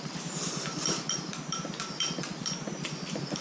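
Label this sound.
tableware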